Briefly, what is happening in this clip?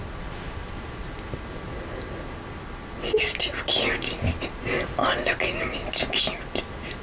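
A young woman whispering and making breathy, excited sounds under her breath.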